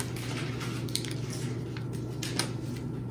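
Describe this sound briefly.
A gift package being handled and opened: scattered light clicks and rustles of packaging over a steady low hum.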